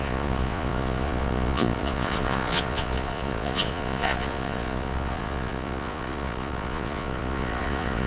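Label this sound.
traffic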